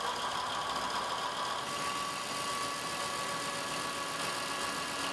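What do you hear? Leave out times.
Isotta Fraschini 16V170C2ME V16 marine diesel generator set running steadily, with a steady high whine over the engine noise.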